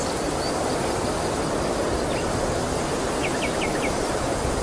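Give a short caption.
Open-air field ambience: a steady rushing noise.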